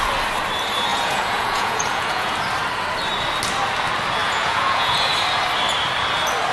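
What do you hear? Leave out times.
Busy volleyball hall ambience: a steady din of many voices echoing in a large room, with a few sharp volleyball hits and frequent short high-pitched squeaks.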